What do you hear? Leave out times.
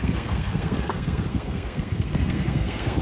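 Wind buffeting the microphone over the wash of waves on a rocky shore, in uneven gusts.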